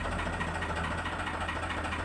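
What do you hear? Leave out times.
Farmtrac tractor's diesel engine running steadily at low revs as the tractor moves slowly.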